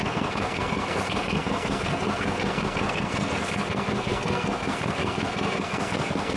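Engine of a canal boat towing the kayak, running steadily with a fast, even chug.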